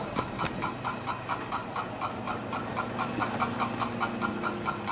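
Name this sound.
model locomotive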